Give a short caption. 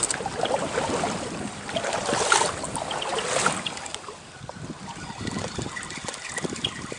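Stream water splashing and sloshing in surges.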